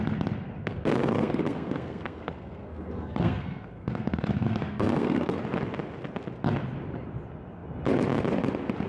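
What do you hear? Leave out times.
Fireworks display with separate bangs of shells bursting and quieter gaps between them.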